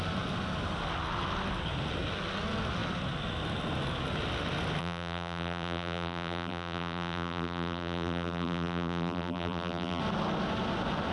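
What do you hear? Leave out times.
A drone's motors and propellers buzzing in flight, with a steady low hum that steps up and down in pitch several times as the throttle changes, over a wash of rushing noise.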